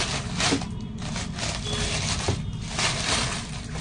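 Satin-like dress fabric rustling as a suit and its dupatta are lifted, unfolded and laid out by hand, in several short swishes.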